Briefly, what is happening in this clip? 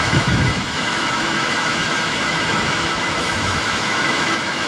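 Steady mechanical noise of a South Western Railway electric multiple unit creeping slowly through a carriage-washing plant, its running gear and the wash machinery together, with a few steady high hums and irregular low rumbles underneath.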